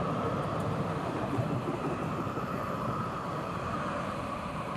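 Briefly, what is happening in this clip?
Articulated city trams passing along a street amid car traffic.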